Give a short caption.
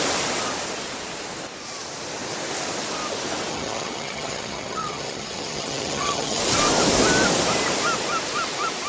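Ocean surf.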